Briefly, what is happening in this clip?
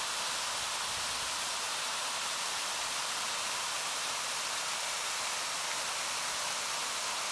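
Buckingham Fountain's many water jets spraying and splashing into its pool.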